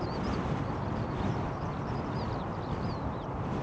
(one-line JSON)
{"title": "Contención Island Day 50 inner south - Walking to the sounds of Contención Island Day 50 Tuesday February 23rd", "date": "2021-02-23 10:50:00", "description": "The Drive Moor Crescent Great North Road Grandstand Road\nWind\nsound is tossed and shredded\nby the gusts\nthe skylarks sings\nabove the gale\nJackdaws stay low\ndogwalkers wrapped against the weather", "latitude": "54.99", "longitude": "-1.62", "altitude": "65", "timezone": "Europe/London"}